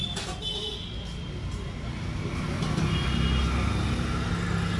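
Steady low rumble of vehicle traffic, a little louder after about three seconds, with a sharp click about half a second in.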